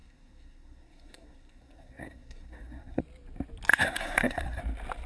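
Underwater recording: scattered sharp clicks and crackles over low murky noise, then a louder dense burst of crackling and knocks about three and a half seconds in that lasts about a second and a half.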